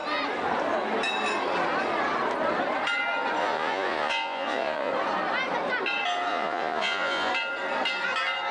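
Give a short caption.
Brass temple bells struck again and again, their ringing tones overlapping, over the constant chatter of a large crowd.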